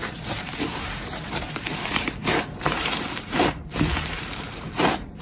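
Hands squeezing and pulling apart a lump of foamy pink slime: a continuous fine crackling, with a few louder crinkly, tearing squelches in the second half.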